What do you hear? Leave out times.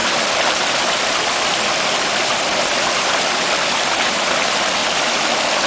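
Water of a small waterfall pouring and splashing over mossy rocks, heard close up: a steady, unbroken rush that stays at the same level throughout.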